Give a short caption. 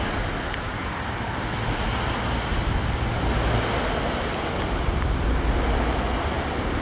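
Steady rushing noise of traffic on the road bridge overhead, blended with the creek running over its shallows.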